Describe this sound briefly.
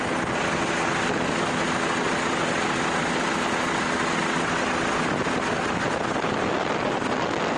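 Helicopter in flight: steady engine and rotor noise.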